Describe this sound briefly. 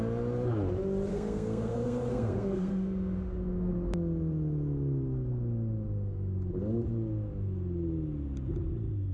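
Ferrari 488 Spider's twin-turbo V8 through a Capristo straight-pipe exhaust with muffler and catalysts deleted, heard from the cabin while driving. The engine note rises and falls with the throttle.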